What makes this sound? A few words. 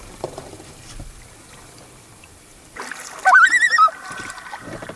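water, loon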